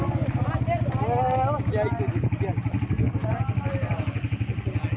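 A vehicle engine idling with a steady, rapid low putter, under several men's voices calling and talking.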